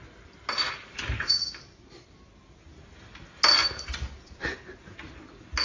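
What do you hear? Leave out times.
A cat shifting and sliding on wooden stair treads.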